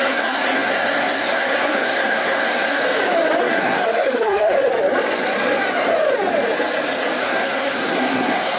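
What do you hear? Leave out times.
Electric motor of a homemade router-driven drill press running at high speed while a bit bores a hole into a wooden beam, its pitch sagging and recovering several times as the bit bites into the wood. It starts and stops abruptly.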